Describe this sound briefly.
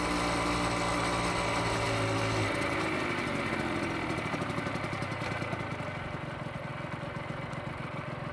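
Honda MB50's small single-cylinder two-stroke engine heard from the saddle. It runs steadily.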